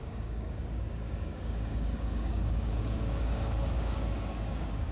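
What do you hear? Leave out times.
Mercedes-Benz Actros articulated truck pulling a Krone curtainsider semi-trailer.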